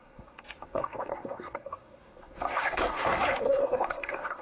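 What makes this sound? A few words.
water splashing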